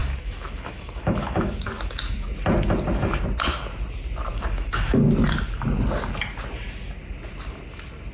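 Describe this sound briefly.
Chewing and biting on curried chicken leg meat and rice eaten by hand, with many sharp mouth clicks at an irregular pace.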